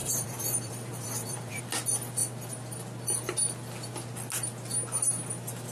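Wrapping on a poster package crinkling and rustling as it is opened by hand, with two sharp snaps about two and four and a half seconds in, over a faint steady hum.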